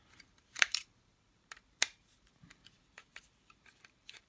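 Screwdriver working the small silver screws on the back of a cooker switch and socket plate, making scattered light metallic clicks and ticks. The sharpest come as a quick cluster about a second in and a single click at two seconds.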